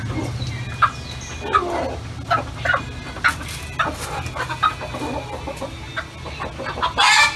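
Chickens clucking in many short, scattered calls, with one louder harsh burst about seven seconds in.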